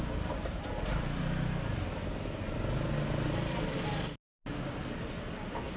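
Busy street-side ambience: a steady low rumble of passing traffic with people talking in the background. The sound cuts out completely for a moment about two-thirds of the way through.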